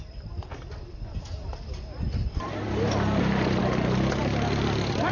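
Outdoor scrapyard ambience: a low rumble with a few scattered knocks. About two and a half seconds in it changes abruptly to people's voices over a steady low hum.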